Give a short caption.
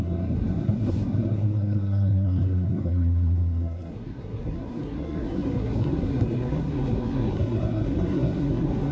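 Jet airliner heard from inside the cabin during the landing roll-out: a loud, steady rumble with several tones gliding slowly downward as the aircraft slows.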